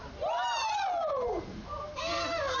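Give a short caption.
Children's voices calling out excitedly and overlapping.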